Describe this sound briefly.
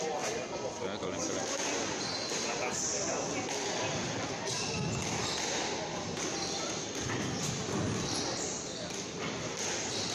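Squash rally: the ball cracks off rackets and thuds against the court walls at irregular intervals, ringing in a large hall, over steady background chatter.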